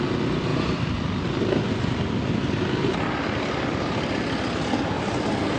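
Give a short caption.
Motor scooter engine running steadily under way, with road noise.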